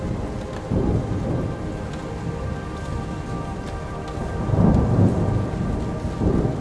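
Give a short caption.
Thunder rolling in a series of low rumbling swells.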